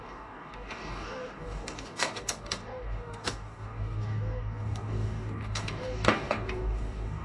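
Small metallic clicks and ticks of a spanner working the clutch master cylinder's clamp bolts on a motorcycle handlebar as they are nipped up tight. One louder clack comes about five and a half seconds in.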